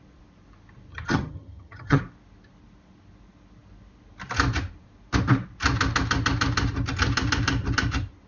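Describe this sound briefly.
Siemens T1000 teleprinter clattering in short bursts of rapid, even mechanical strokes, with single clicks and pauses in between.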